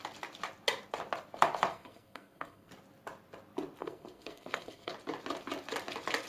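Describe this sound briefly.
Wire whisk beating crepe batter in a plastic bowl.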